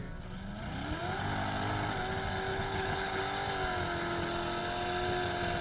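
Mud truck engine revving up hard within about a second and holding at high revs, easing off slightly twice, over a steady low rumble.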